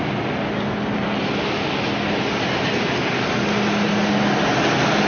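MTR Island Line M-Train running, a steady rumble with a motor hum that fades and returns, growing slightly louder near the end.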